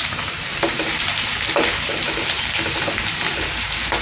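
Chopped onions sizzling in hot oil in a kadai, stirred with a spatula that scrapes and knocks against the pan now and then, one knock louder just under two seconds in.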